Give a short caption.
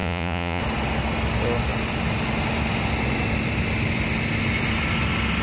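Tow truck's engine idling, a steady hum that holds level throughout.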